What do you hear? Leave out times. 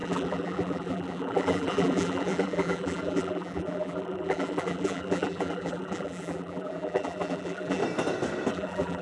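Bi-level passenger coaches of an NJ Transit train rolling past, wheels clacking over rail joints.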